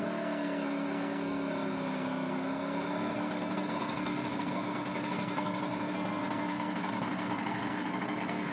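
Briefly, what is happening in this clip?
Lifted Ford pickup mud truck's engine held at high revs as it churns through deep mud.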